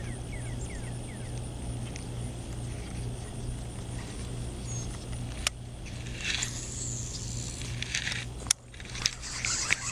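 Steady low rumble throughout. Past the middle, a baitcasting reel's spool whirs for about two seconds as line pays out on a cast, then stops with a sharp click, followed by a few lighter clicks.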